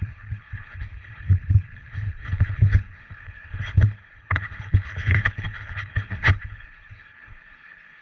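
Skis scraping and chattering over chopped-up, tracked snow, with irregular low thumps and several sharp knocks as they run over the ruts and lumps. The sound eases off about a second before the end.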